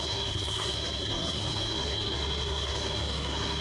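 A vehicle engine idling steadily close by, with a steady high-pitched whine running over it.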